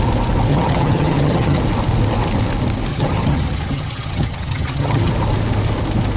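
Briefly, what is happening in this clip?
Heavy rain pelting a moving vehicle, heard from inside the cabin over the steady low rumble of the engine and tyres on a flooded road, swelling and easing a little in waves.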